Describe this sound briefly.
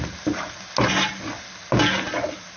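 Onions and whole spices sizzling in hot oil in a metal pot, with a steel spoon scraping and clinking against the pot in several bouts of stirring as chili powder is worked into the frying masala.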